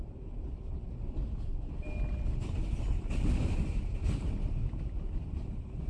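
New York City subway 6 train running on elevated track, heard from inside the car: a steady rumble and rattle of wheels on rail. A brief high tone sounds about two seconds in, and the noise grows louder around three and a half seconds in.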